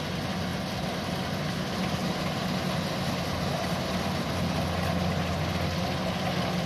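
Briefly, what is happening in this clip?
Kubota DC-105X rice combine harvester's diesel engine and machinery running steadily, a constant low hum at an even level.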